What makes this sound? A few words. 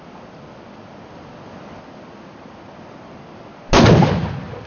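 gunshot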